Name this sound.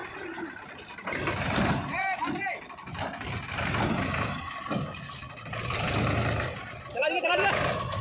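diesel engine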